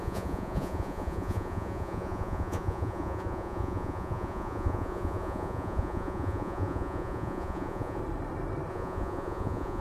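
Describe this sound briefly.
Steady drone of an airliner's cabin noise heard inside the aircraft lavatory.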